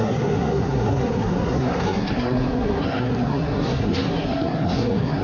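Gas-fired glass furnace (glory hole) running with a loud, steady drone and low hum, while a glass piece on an iron rod is reheated in its flame. A few short metallic clinks sound over it.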